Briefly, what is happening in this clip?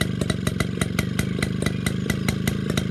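Villiers 98cc Midget single-cylinder two-stroke lawn mower engine running steadily off-load on a stand. Its exhaust beats evenly throughout.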